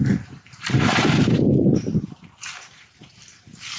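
Rustling, scuffling noise in bursts: one lasting about a second near the start, a short one in the middle, and another starting near the end.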